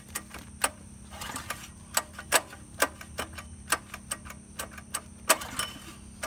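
A run of sharp, irregular clicks, about two or three a second, over a faint steady hum.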